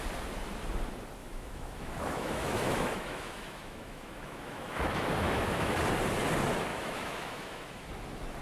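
Ocean surf: waves breaking and washing up a sandy beach, swelling louder twice, with wind rumbling on the microphone. It fades in at the start and fades out at the end.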